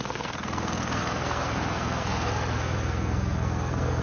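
MV-22 Osprey tiltrotor running with its rotors turning: a steady, fast rotor beat over a low engine hum, growing slightly louder about a second in.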